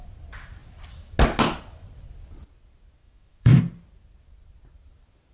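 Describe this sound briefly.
A run of short, separate knocks and thumps on household objects.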